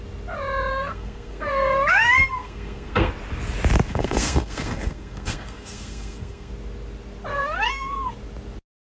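Cat meowing: several short meows that rise in pitch, two of them close together about two seconds in and one more near the end. In between come a few seconds of scraping and knocking noises. Then the sound cuts off abruptly.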